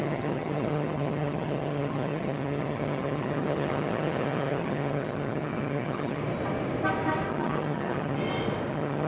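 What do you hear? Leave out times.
Steady motorbike and car traffic heard from a moving motorbike in city traffic: engines and road noise.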